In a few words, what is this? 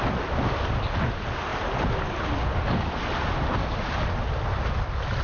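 river rapids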